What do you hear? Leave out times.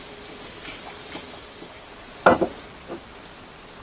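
A few sharp knocks and clicks.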